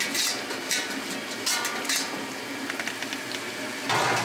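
A metal plate clinks and scrapes against the rim of a large aluminium cooking pot as sliced tomatoes are tipped into simmering masala, over a steady hiss. About four seconds in there is a louder, fuller clatter.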